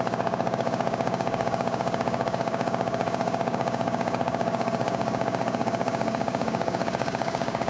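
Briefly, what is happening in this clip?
Small motorboat's engine running steadily at a constant speed, a rapid, even putt-putt with a steady hum.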